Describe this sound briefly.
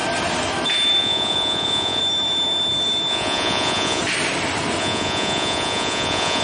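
Plastic (PE) bag sealing and cutting machine running steadily.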